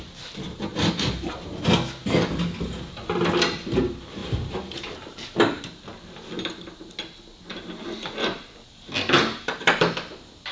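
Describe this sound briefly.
Steel fuel tank being pushed and shuffled into place against a car's underbody by hand: irregular clunks and knocks with metal rubbing and scraping in between.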